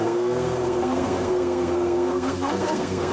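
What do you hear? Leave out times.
Turbocharged 20B three-rotor rotary engine of a drag-racing Mazda6 running at idle.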